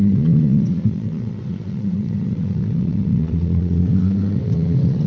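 Car engine and road noise heard from inside the cabin of a moving car. The engine's steady low hum shifts in pitch and rises in the second half as the car speeds up.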